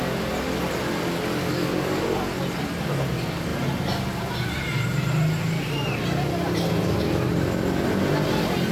Soundscapes > Urban
Camp John Hay - General Ambience 4
This audio recording is included in the Camp John Hay Sounds Collection for the General Ambience Series pack. This recording, which immerses listeners in an authentic and richly textured soundscape, was done at Camp John Hay, a historic, pine-forested former U.S. Military Base in Baguio, Philippines, which has now been converted into a popular mixed-use tourist destination. The recording was made with a cellphone and it caught all the elements of nature and humans present at the site, such as the gentle rustling of pine needles swaying with the wind, birds calling from afar, visitors walking on gravel pathways, conversations being discreetly carried out, leaves flapping from time to time, and the quiet atmosphere of a high-up forested environment. These recordings create a very lifelike atmosphere that is very wide in usage from teaching to artistic work, and even in the background to just relaxing.
audio, background, cinematic, game, natural, outdoor, quiet, recording, sound, tourist, trees